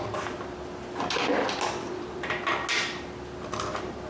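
New steel hydraulic lifters clinking against the cast-iron lifter bores of a small-block Chevy 350 as they are set in by hand: a handful of short metallic clicks and knocks, the loudest about three seconds in.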